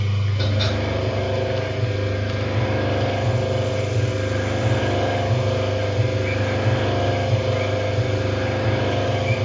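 Electric potter's wheel motor running with a steady low hum, a higher whine joining about half a second in, while a hacksaw-blade trimming tool shaves a ribbon of clay off the spinning leather-hard stoneware pot.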